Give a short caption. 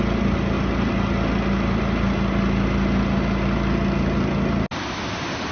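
Small aluminium boat's outboard motor running at a steady speed, a steady hum with several held tones.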